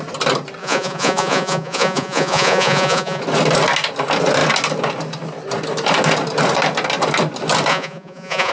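Gretzky rod-operated table hockey game in play: the steel rods being pushed, pulled and spun, and the plastic players and puck clattering and knocking, a fast, uneven run of clicks.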